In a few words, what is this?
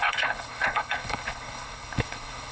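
wrench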